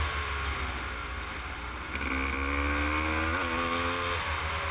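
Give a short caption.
Yamaha YZ250 two-stroke dirt bike engine, heard from the rider's helmet, revving up and dropping back again and again as it accelerates and shifts along a gravel trail.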